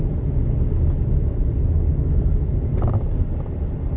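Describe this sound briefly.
A car driving along a road, heard from inside the cabin: a steady low rumble of engine and tyres.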